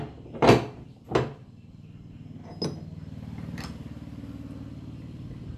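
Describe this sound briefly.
Metal parts of a hand-crank meat grinder clinking and knocking against each other and the wooden table as the cutting plate, blade and screw ring are handled and fitted onto the barrel.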